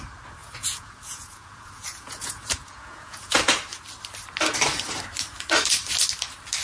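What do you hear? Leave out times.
Foil Pokémon booster pack wrappers crinkling and rustling as sealed packs are handled and stacked, in short irregular rustles and clicks.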